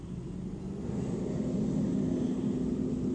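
Cat purring right at the microphone, a steady low rumble that grows louder about half a second in.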